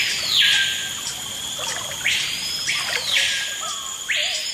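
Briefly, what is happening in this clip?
Tropical forest ambience.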